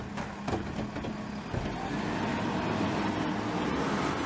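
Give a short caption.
Diesel engine of a front-load garbage truck running hard.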